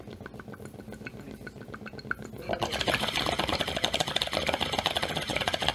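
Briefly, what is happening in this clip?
Film soundtrack heard in the background: two sharp clicks.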